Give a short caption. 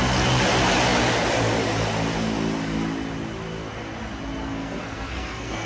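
A Bangkok BTS Skytrain train pulling into the station and braking to a stop. It passes with a loud rush of noise, and its electric motor whine falls in pitch as it slows, leaving a low rumble.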